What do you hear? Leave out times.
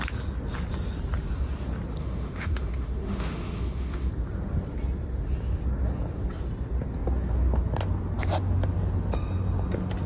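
Crickets chirping in a steady high drone, with a few sharp clicks and crunches of footsteps on broken debris.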